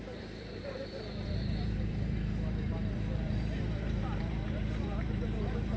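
An engine running steadily at a constant speed, a little louder from about one and a half seconds in, with people talking.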